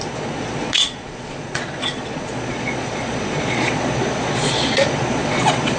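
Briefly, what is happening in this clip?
Sake being poured over cut raw swimming crab pieces in a stainless steel bowl.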